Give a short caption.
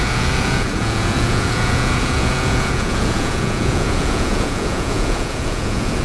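Triumph Speed Triple 1200 RS's inline three-cylinder engine accelerating hard.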